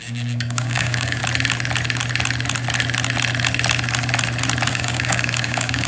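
Singer 306K sewing machine running and stitching a zigzag, starting about a third of a second in: a steady electric motor hum with rapid clicking throughout. The owner puts the clicking down to the motor, which is why the machine is sold for repair.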